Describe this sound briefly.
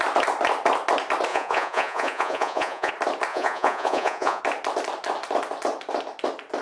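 Applause from a small audience.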